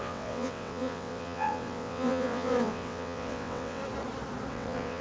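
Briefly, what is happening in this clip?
A swarm of Africanized honey bees buzzing around an opened wall nest, single bees zipping close by with short buzzes that rise and fall.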